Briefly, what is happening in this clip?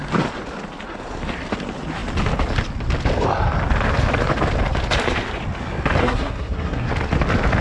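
Nukeproof Mega RS mountain bike descending a wet, muddy, rocky trail: a steady rush of wind and tyre noise broken by repeated sharp knocks and rattles as the bike hits rocks and roots.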